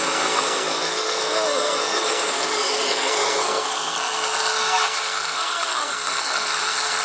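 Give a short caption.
6S LiPo electric RC car doing a burnout: the motor whines at high speed while the front line lock holds the front wheels and the rear tyres spin against the ground.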